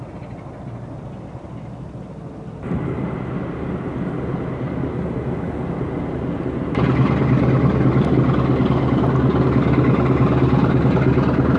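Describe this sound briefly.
Diesel engine of a passing inland motor cargo ship: a steady low drone that grows louder in steps.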